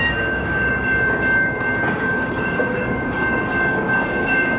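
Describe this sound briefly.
Passenger cars of a slowly moving train rolling over a grade crossing, with wheel clatter and two brief high wheel squeals, under the steady ringing of the crossing signal bell.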